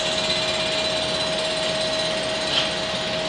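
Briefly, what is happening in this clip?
Vertical milling machine's cutter skimming the face of a cast iron diesel exhaust manifold under table feed.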